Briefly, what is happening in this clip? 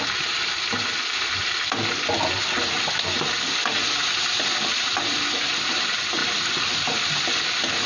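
Meat and tomatoes sizzling steadily in a frying pan over a gas flame, with a spatula stirring and scraping through the food now and then.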